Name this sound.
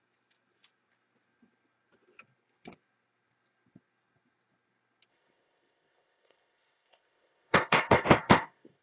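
knocking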